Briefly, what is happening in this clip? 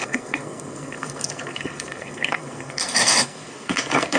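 Kitchen sounds.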